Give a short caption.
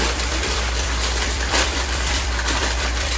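Kitchen handling sounds: a plastic bread bag rustling and an oven door being opened as frozen Texas toast goes into the oven, over a steady low hum.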